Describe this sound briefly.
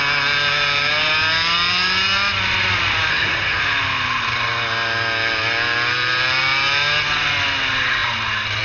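Onboard sound of a 125cc two-stroke racing kart engine at speed, its pitch climbing on the straights and dropping under braking into the corners.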